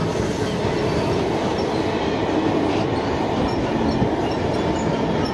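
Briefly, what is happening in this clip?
Class 66 diesel-electric freight locomotive.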